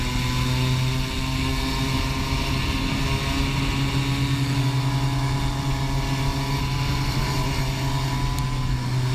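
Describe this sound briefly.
Racing kart engine running hard, heard from on board, its pitch dipping and climbing again several times as the kart slows for corners and accelerates out of them.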